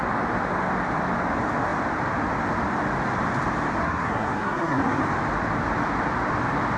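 Steady background hum of distant road traffic.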